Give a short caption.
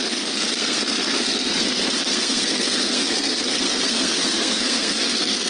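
A race car engine running steadily at idle, loud and unchanging throughout.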